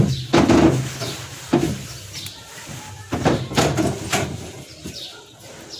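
Okra pods rustling and knocking against one another and the plastic basket as a hand picks through them, in irregular handfuls, loudest about half a second in.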